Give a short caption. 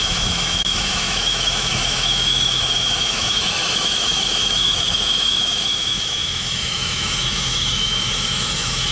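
Brazing torch flame burning with a steady hiss and a constant high whistle, heating the refrigerant line joints on a replacement compressor so they can be brazed.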